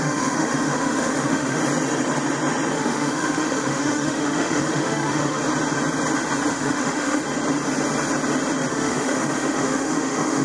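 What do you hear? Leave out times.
Steel wheels of a long freight train's covered hoppers and boxcars rolling past on the rails: a loud, steady rolling noise that never lets up.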